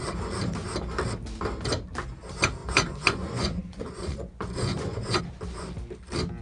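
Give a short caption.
A hand-forged rebar drawknife shaving a block of wood held in a bench vise: quick, repeated scraping pull strokes that curl off shavings, the blade cutting very nicely.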